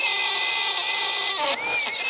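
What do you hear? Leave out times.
Handheld rotary tool cutting with a small bit to enlarge a cable hole in a boat's dash panel.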